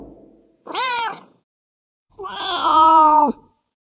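A cat meowing twice: a short meow about a second in, then a longer one.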